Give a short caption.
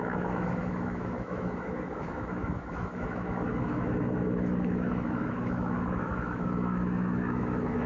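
Firefighting helicopter flying with a water bucket slung below.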